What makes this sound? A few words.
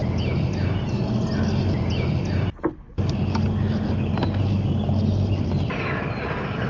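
bird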